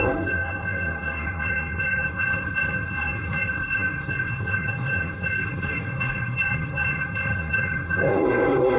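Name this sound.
train horn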